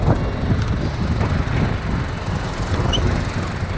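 Low, steady rumble of an idling diesel truck engine.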